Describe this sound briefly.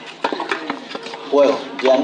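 Voices, short and falling in pitch in bursts, with sharp knocks of a tennis ball being struck during rallies.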